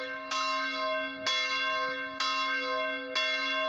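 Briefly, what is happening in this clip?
Bronze church bell swinging in its belfry, its clapper striking at a steady, even pace, each stroke ringing on into the next: the bell rung to call to Mass.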